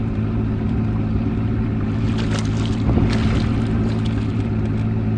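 Steady hum of a small boat motor, with a hooked pickerel splashing at the surface beside the boat about two and a half to three and a half seconds in.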